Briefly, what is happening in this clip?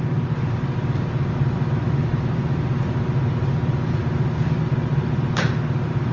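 Room tone.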